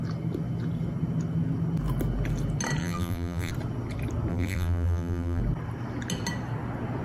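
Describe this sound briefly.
Someone chewing pan-fried dumplings.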